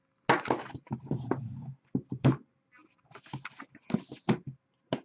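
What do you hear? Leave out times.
Aluminium card-box briefcase being handled, with a series of sharp clicks and knocks as its metal latches are worked.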